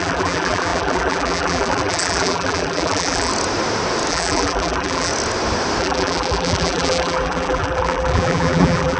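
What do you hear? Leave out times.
Steady outdoor background noise with a faint constant hum.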